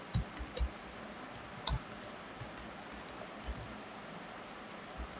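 Computer keyboard keys pressed in a few short, uneven runs of clicks with pauses between them, as short lines of HTML code are typed.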